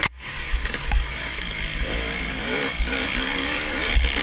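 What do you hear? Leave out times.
Dirt bike engine heard from a camera mounted on the bike, its pitch rising and falling continuously with the throttle on a rough trail. Frequent sharp knocks and rattles from bumps run through it.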